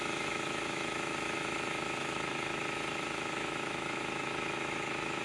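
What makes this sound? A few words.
diesel engine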